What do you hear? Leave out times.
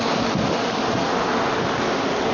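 Steady rushing vehicle noise on a wet road as a stopped SUV pulls away.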